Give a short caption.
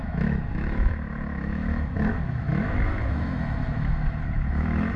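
Motocross bike engine revving up and dropping off repeatedly under race riding, with a few short knocks.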